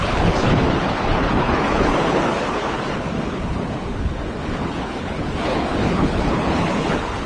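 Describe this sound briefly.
Small waves breaking and washing up a sandy beach.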